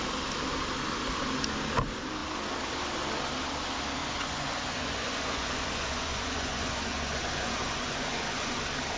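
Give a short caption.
Steady mechanical drone of running machinery.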